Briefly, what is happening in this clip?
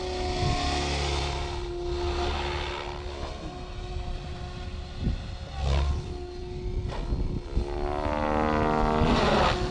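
Electric flybarless RC helicopter flying fast passes.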